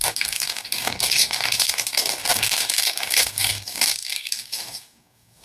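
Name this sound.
plastic wrap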